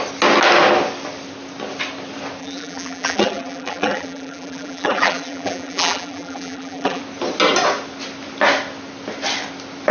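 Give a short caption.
Kitchen knife knocking on a plastic cutting board as raw chicken breast is sliced into strips.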